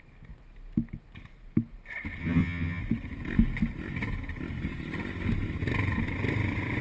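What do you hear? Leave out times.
Suzuki dual-sport motorcycle heard from the rider's camera.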